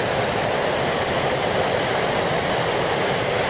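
A small waterfall tumbling over granite boulders, white water rushing in a steady, unbroken roar close by.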